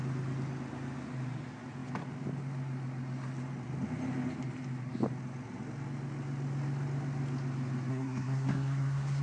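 GMC Syclone's turbocharged 4.3-litre V6 running as the truck drives off at low speed, a steady engine note that swells slightly near the end. A few faint clicks sound over it.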